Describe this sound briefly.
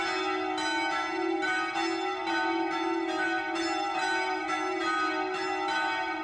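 Church bells ringing.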